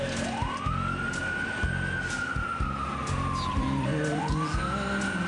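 Fire engine siren wailing: it climbs slowly to a high pitch, sinks gradually, then climbs again near the end, over a steady low rumble.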